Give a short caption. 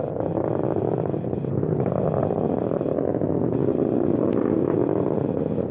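Atlas V rocket roaring in ascent.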